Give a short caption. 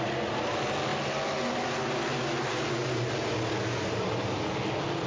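A pack of dirt-track sport modified race cars' V8 engines running at racing speed, a continuous loud engine noise whose pitch keeps rising and falling as the cars accelerate and lift around the oval.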